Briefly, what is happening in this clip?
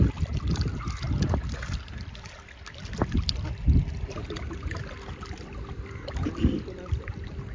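Wind rumbling in gusts on the microphone, with small waves lapping and splashing against a rock embankment.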